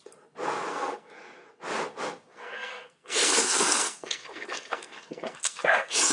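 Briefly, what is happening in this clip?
A person eating spicy ramyeon noodles.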